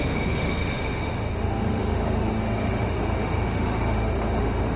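Medical helicopter in flight, heard from on board: steady, loud rotor and engine noise with a high turbine whine that fades out about one and a half seconds in.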